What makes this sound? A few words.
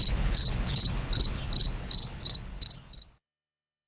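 cricket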